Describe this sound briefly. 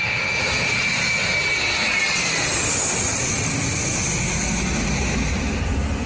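Jet aircraft engines running: a steady high whine over a rushing noise.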